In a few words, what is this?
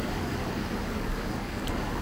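bicycle ride noise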